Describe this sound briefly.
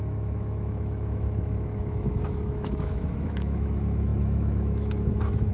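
Yanmar diesel engine of a Doosan DX85R-3 mini excavator idling steadily, an even low hum.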